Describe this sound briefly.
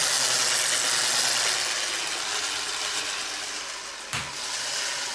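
Electric stick blender with a whisk attachment running steadily, whirring as it whisks cream cheese with powdered sugar in a plastic bowl.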